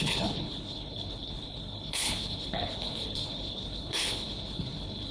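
Plastic Apidea frame parts snapping together as the side bars are clipped onto the top bar: several short, sharp plastic clicks, the loudest about one and a half seconds in and another about three and a half seconds in.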